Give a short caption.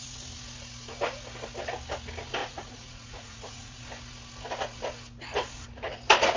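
Aerosol degreaser can spraying onto a stovetop.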